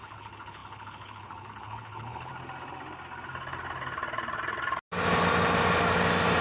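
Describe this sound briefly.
Diesel engines of a JCB 3DX backhoe loader and a tractor running, the pitch rising and falling as the loader revs to work its front bucket.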